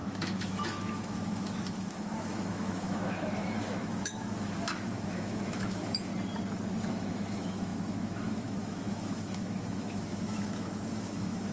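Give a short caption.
Yakiniku restaurant table sounds: a steady low hum with a faint hiss of meat sizzling on a tabletop grill, and a few sharp clinks of dishes and chopsticks.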